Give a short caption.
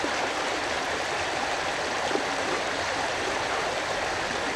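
A river running steadily.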